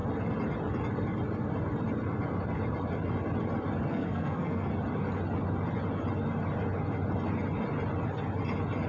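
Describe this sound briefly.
Steady drone of a loaded truck's diesel engine and road noise, heard from inside the cab while cruising on a highway.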